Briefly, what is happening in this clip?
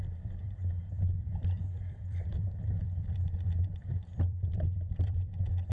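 A steady low engine-like drone from a vehicle travelling a rough forest trail, with many short rattles and knocks as it rides over the bumps.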